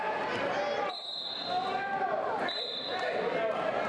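Referee's whistle blown twice to stop the wrestling: a half-second blast about a second in and a shorter one near three seconds, over crowd chatter in a large gym.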